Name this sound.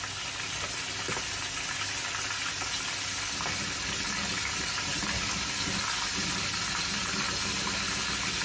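frying fish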